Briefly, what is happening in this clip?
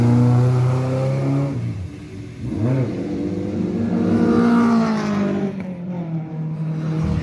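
Race car engines revving and idling as cars pull out of the pit lane.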